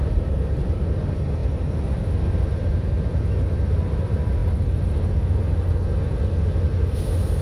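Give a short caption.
Freight train crossing a steel deck bridge: the Norfolk Southern diesel locomotives and cars make a steady low rumble.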